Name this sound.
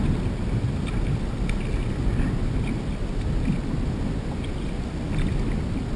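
canoe paddling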